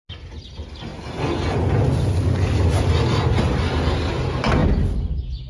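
Metal sliding door rumbling along its track, the rough rumble growing louder after about a second, with one sharp clang near the end.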